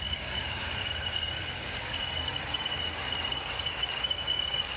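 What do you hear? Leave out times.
Supercharged Corvette Z06 LS7 V8 idling steadily, with a low rumble and a constant high-pitched whine over it.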